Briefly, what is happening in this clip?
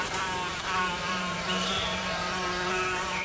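A fly buzzing close by.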